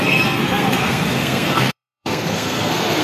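Steady road-traffic noise with no distinct events. The sound drops out completely for a moment about two seconds in.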